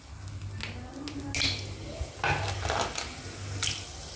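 A few light clicks and taps as whole spices are dropped into hot oil in a kadai, with a little faint crackling from the oil.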